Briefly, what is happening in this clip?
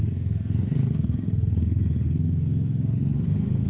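Honda CBR125R's single-cylinder four-stroke engine running at low speed, its pitch rising and falling with the throttle as the bike is ridden around.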